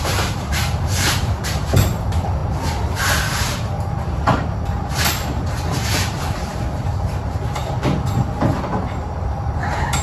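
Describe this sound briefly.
Weathered golf cart canopy curtains being ripped and pulled off the frame: a series of short rustling, tearing bursts of fabric, with a couple of sharp clicks.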